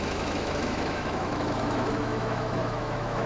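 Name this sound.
petrol engine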